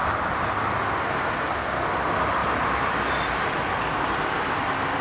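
Steady, even rush of distant road traffic with a low hum underneath.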